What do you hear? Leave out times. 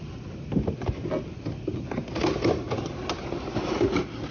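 Cardboard figure box and clear plastic blister tray handled by hand: scattered taps, scrapes and plastic crinkles.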